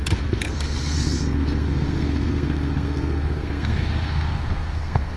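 Steady low hum of a boat's electric trolling motor running, with a few short clicks and rattles as the hooked fish and lure are handled.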